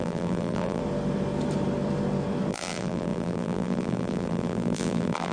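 Plastic pressed-powder bronzer compact snapping shut with one sharp click about two and a half seconds in, followed by a couple of lighter clicks and a knock near the end as it is handled and set down.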